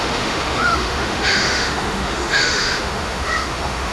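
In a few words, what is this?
crow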